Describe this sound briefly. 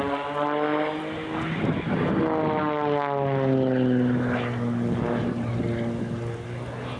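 Extra 330SC aerobatic plane's six-cylinder Lycoming engine and propeller running hard through a display routine, the note swinging down and up in pitch as it dives, rolls and climbs.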